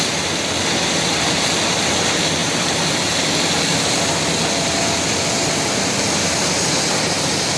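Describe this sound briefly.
Steady rushing of bulk coal pouring from a floating crane's loading chute into a ship's cargo hold.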